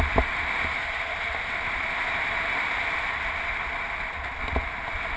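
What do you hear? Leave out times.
Steady rush of wind and tyre noise picked up by a camera on a road bike's handlebars while riding on pavement, with a few sharp knocks from bumps jolting the bike.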